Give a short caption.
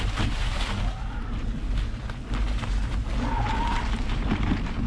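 Mountain bike riding over a dirt and leaf-covered forest trail: a steady rumble of tyres and wind on the camera, with frequent rattles and knocks from the bike over bumps and a few brief squeaks now and then.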